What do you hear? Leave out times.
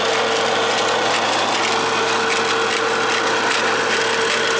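Radio-controlled construction machine's electric motor running with a steady whine over a rough grinding noise.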